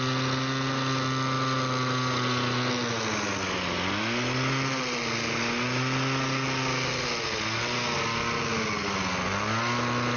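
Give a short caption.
Two-stroke engine of a gas-powered pole hedge trimmer (multi-tool) running, revved up and let back repeatedly as the throttle is worked.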